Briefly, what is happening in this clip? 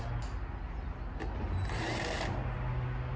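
Cordless drill/driver running in four short bursts, unscrewing the quarter-inch bolts that hold an AC condenser fan motor to its fan guard.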